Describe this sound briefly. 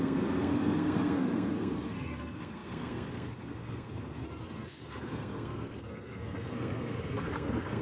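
Automated side-loader garbage truck working a curbside pickup: its diesel engine revs as the hydraulic arm grabs and lifts a wheeled trash cart.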